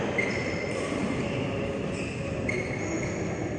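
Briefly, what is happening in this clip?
Badminton rally: rackets striking the shuttlecock in sharp cracks at irregular intervals, with court shoes squeaking briefly and feet thudding on the court mat.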